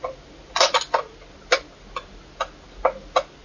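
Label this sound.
plastic toy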